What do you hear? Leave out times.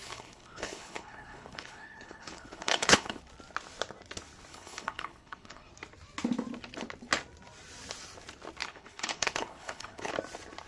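Kraft paper mailer envelope being cut and torn open and handled.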